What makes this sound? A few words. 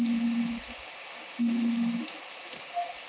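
computer mouse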